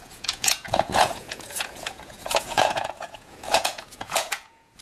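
Airsoft rifle's magazine release and curved magazine being worked by hand: a run of irregular sharp plastic-and-metal clicks and clacks, several a second, dying away shortly before the end.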